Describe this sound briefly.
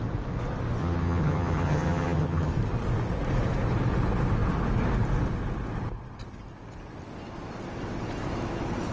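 Strong dust-storm winds gusting over the microphone.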